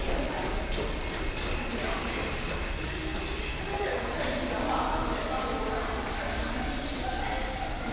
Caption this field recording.
From the station hall, Through the underground road, Walk to the station platform